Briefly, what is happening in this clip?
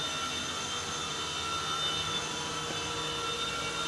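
Electric motors and coaxial rotors of a cheap two-channel toy RC helicopter running steadily as it hovers: a high whine whose pitch wavers a little as the throttle shifts.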